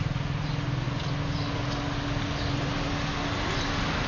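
A motor vehicle engine running steadily, with a low rumble and a constant hum.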